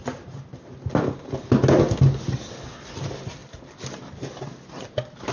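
Packaging being handled and opened: rustling with a few sharp knocks, the loudest cluster about one and a half seconds in.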